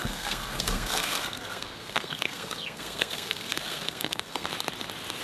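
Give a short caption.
Hands digging in loose, crumbly soil to unearth potatoes.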